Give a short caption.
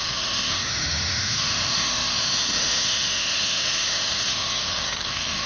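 Electric bench grinder running steadily while a shoe's sole edge is pressed against its abrasive sanding wheel, giving a continuous motor whine with a grinding hiss.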